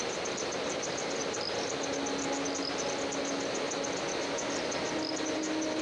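Insects chirping in rapid, regular pulses over a steady hiss, with a faint low hum underneath.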